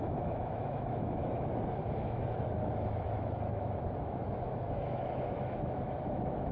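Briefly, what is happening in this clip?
Kawasaki Versys motorcycle riding slowly through heavy traffic, its engine running under a steady rush of road noise, heard from a mic on the bike.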